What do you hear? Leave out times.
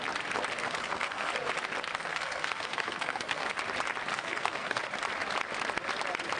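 Audience applauding: a long, steady round of clapping that breaks out just as the orchestra stops, with a few voices heard among it.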